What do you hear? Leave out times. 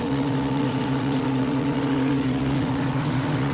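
Swaraj 855 tractor's three-cylinder diesel engine running steadily under way, with a steady droning note.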